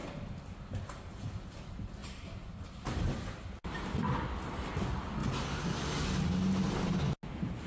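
Cardboard moving boxes being handled and set down in the back of a box truck, with a sharp thump about halfway through. A steady low hum, like an engine, swells over the last couple of seconds, and the sound cuts out abruptly twice.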